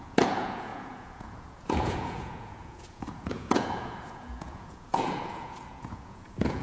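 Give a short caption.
Tennis ball struck back and forth with racquets in an indoor tennis hall.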